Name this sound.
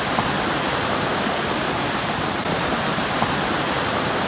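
creek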